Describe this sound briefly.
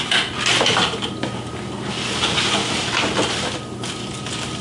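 An enameled cast iron lid is set down on a countertop with one sharp knock.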